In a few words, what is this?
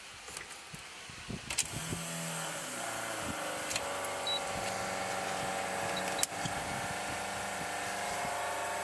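car engine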